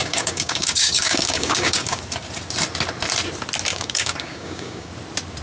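Wrapper of a hockey trading card pack crinkling and tearing as it is opened by hand: a dense run of crackles that dies away at about four seconds in.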